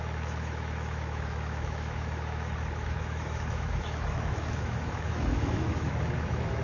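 Steady low hum of the small motors on a radio-controlled crane truck and tugboat, turning rougher and louder about five and a half seconds in.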